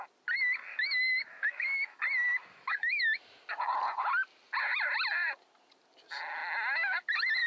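Coyote vocalizations: a run of high, wavering yips and whines, one after another with short gaps, thickening into a tangle of several overlapping calls about five seconds in and again near the end.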